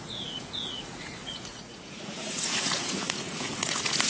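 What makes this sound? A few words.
frying food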